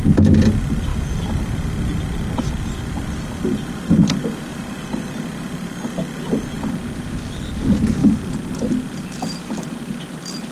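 Knocks and bumps on a small fishing boat as the angler handles his spinning rod: a sharp knock about half a second in and another about four seconds in, then softer bumps. Under them is a low rumble that fades away about halfway through, and there are faint ticks near the end.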